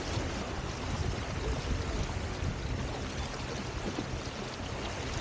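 Wind buffeting the camera microphone over water rushing along the hulls of a Hobie Tiger F18 sailing catamaran under way: a steady rushing noise, heaviest in the low end.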